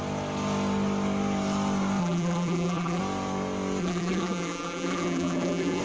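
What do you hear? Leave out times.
Square-body Chevrolet pickup's engine at full throttle pulling a weight-transfer sled down a dirt pull track.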